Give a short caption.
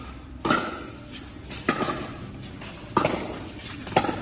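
Pickleball paddles striking a hollow plastic pickleball, with ball bounces on the court: a dozen or so sharp pops at uneven spacing, several with a brief ring.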